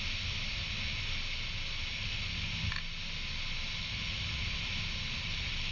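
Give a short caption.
Steady wind rush and road noise at cruising speed, as picked up by a camera on the hood of a C7 Corvette Z06, with the supercharged V8 droning low and even underneath.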